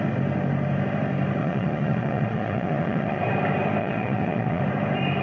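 US Army truck and jeep engines running steadily as the vehicles drive off, heard on an old film soundtrack; a higher steady tone comes in about five seconds in.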